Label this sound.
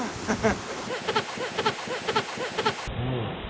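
dog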